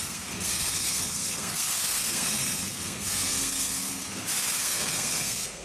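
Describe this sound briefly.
Metal springs clattering through a 14-head multihead weigher.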